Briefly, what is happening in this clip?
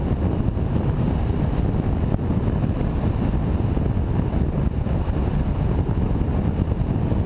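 Motorcycle riding at road speed: a steady rush of wind on the GoPro's microphone, with the engine running underneath.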